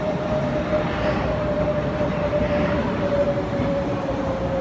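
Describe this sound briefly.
Taiwan Railways EMU500 electric multiple unit pulling into a station and slowing down.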